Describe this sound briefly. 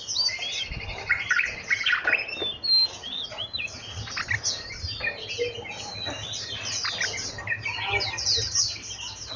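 Several songbirds chirping and singing over one another in a dense chorus of quick, high calls, with a brief lull a little past the three-quarter mark.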